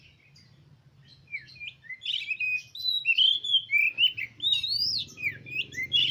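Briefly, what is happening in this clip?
Oriental magpie-robin singing.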